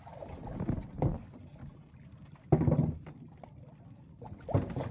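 Knocks and bumps on a small fishing boat, three sudden louder hits over a background of water and wind noise.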